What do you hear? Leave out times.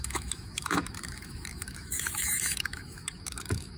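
Spray-paint art being worked by hand: a crumpled plastic bag rustling as it is dabbed on the wet paint.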